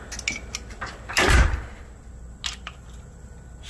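Light metallic clicks of tools on the engine, then one heavy clunk about one and a half seconds in. A wrench is working the bolt on the camshaft nose of a 392 Hemi while a screwdriver wedged in the cam gear holds the cam still, to remove the pulley used to guide the camshaft in.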